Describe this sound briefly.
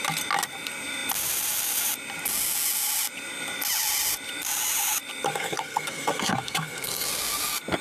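MIG welding on square steel tubing with a Lincoln Electric 210MP.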